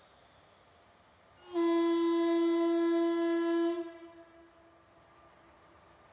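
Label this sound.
train horn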